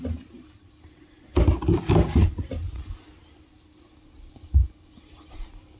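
A kitten play-fighting with a hand on a mattress: a burst of scuffling and rustling about one and a half seconds in, then a few soft, single thumps.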